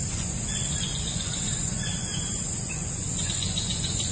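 Steady high-pitched insect chorus, crickets or cicadas chirring without a break, with a faint run of ticking near the end and a low steady rumble underneath.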